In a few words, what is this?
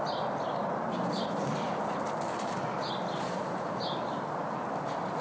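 bird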